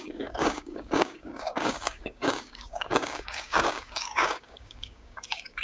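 Close-miked chewing of a green-powder-coated cake, mouthful after mouthful at about two chews a second, easing off near the end.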